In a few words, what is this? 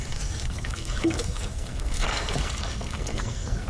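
boat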